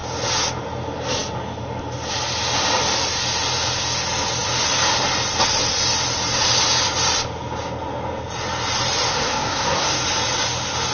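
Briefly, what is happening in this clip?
Oxy-fuel cutting torch cutting steel: a steady hissing rush from the flame and cutting jet.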